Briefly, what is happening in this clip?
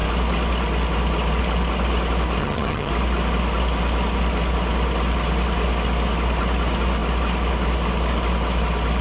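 Class 42 Warship diesel-hydraulic locomotive D821's twin Maybach V12 diesel engines idling steadily at a standstill, with a deep, even hum.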